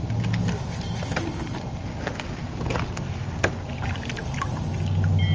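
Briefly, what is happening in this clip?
Soapy water sloshing and dripping as hands scrub a wet dog standing in a plastic kiddie pool, with scattered small splashes and clicks.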